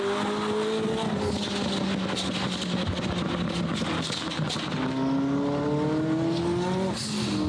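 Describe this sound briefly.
McLaren 720S twin-turbo V8 pulling hard through repeated accelerations, its note climbing and dropping back at each upshift.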